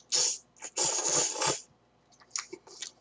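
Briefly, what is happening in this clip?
A person slurping instant ramen noodles in three hissing pulls.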